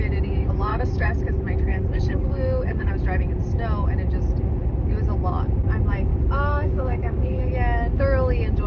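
Steady road and engine noise inside a Chevrolet Suburban's cab at highway speed, with a low steady hum under it and a woman talking over it.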